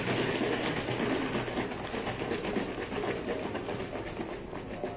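A small plastic bottle being shaken by hand, its liquid contents sloshing with a dense rapid crackle that starts suddenly and slowly fades.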